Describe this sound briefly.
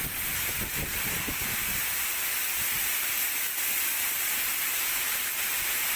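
Heavy downpour: a steady hiss of rain pouring onto the street.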